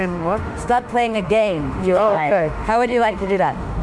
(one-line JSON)
{"title": "walking to the hill...plotting games and experiments", "description": "bow tie goodbye", "latitude": "55.95", "longitude": "-3.18", "altitude": "77", "timezone": "Europe/Berlin"}